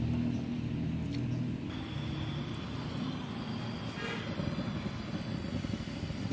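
A steady low engine hum, like a motor vehicle running nearby, which gives way about two seconds in to a rougher, uneven low rumble.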